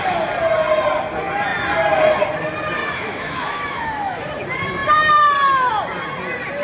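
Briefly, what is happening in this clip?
Spectators at a swimming race shouting and cheering, many overlapping voices calling out at once.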